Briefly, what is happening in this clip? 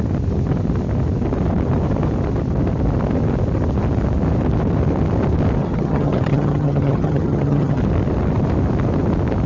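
Steady rush of wind on the microphone aboard a moving motorboat, with the boat's running engine and water noise beneath it.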